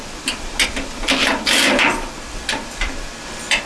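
Irregular small metallic clicks from a screwdriver working screws out of a microwave oven's sheet-metal casing, with a longer scrape around one and a half to two seconds in.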